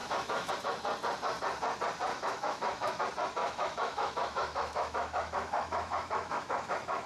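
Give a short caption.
Sound units of HO-scale Trix New York Central H6 Mikado model steam locomotives.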